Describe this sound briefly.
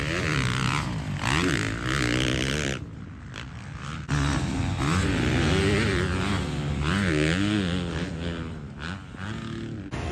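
Motocross bike engines revving hard and easing off as the bikes race through corners, the pitch rising and falling over and over. The sound changes abruptly several times between passes.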